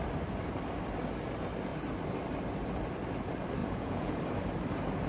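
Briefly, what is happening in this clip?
Wind blowing across the microphone.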